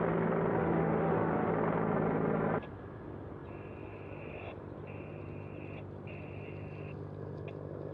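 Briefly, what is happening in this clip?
Bell 412 helicopter flying overhead: a steady drone of rotor and turbine.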